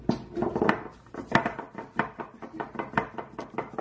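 Repeated sharp knocks and clacks, about three or four a second and irregular, of a block of ice being struck in a glass bowl to break loose the phone frozen inside it.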